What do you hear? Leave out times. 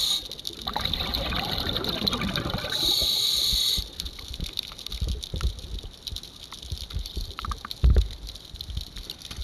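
Scuba diver breathing underwater through a regulator.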